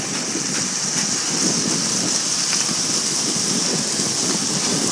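Wind buffeting the microphone, a choppy rumble over a steady hiss, with no clear engine or voices.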